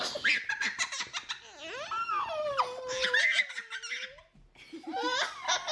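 A toddler laughing hard while being tickled: quick high giggles, a long drawn-out squeal that glides up and down in the middle, then more giggles near the end.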